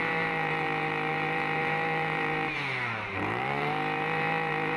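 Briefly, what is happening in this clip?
Small two-stroke engine of a Maruyama 20cc brush cutter held at full throttle.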